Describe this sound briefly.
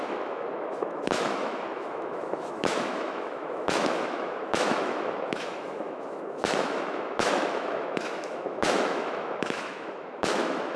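Pyroco 'Lovec Duchů' firework cake firing a long run of shots.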